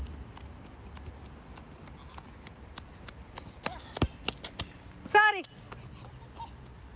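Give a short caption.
Outdoor ambience of distant voices, mostly children at play, over a low rumble.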